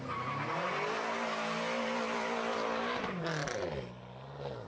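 BMW M5 F10's twin-turbo V8 revs up and is held at high revs while the rear tyres spin and squeal in a burnout. The revs drop about three seconds in, settle lower, then fall again near the end.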